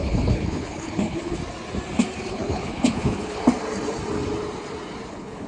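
DSB Litra SA S-train running past, its electric motors giving a whine that sinks in pitch and then holds, with four sharp clacks of wheels over rail joints. The sound fades toward the end.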